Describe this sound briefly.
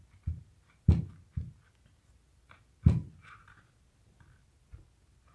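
Hands pressing and rubbing clear grip tape down onto a skateboard deck to push out bubbles.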